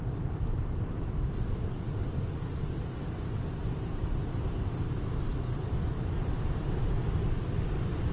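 Strong gusting wind on the microphone mixed with rough surf: a steady, unbroken roar, heaviest in the low end.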